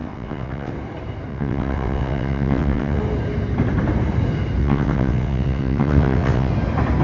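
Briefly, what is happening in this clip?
Diesel-hauled intermodal freight train passing at speed, a steady loud rumble of container wagons with wheels clicking over the rail joints.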